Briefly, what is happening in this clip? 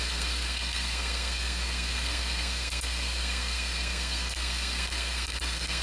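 Computer keyboard keystrokes and mouse clicks.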